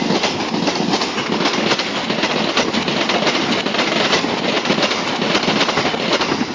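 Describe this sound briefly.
Train horn sounding two short blasts.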